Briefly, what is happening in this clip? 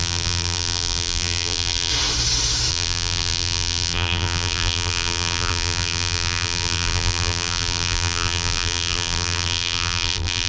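Sandblasting cabinet gun blasting abrasive onto small rusty metal gun parts: a loud, steady hiss of compressed air and grit, with a steady low hum underneath.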